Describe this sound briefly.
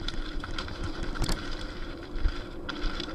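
Lapierre Zesty TR 4.9 full-suspension mountain bike descending a rocky trail at speed. The rear freehub buzzes steadily as it coasts, over chain and frame rattle and tyres on loose stones, with about four sharp knocks from hits on rocks.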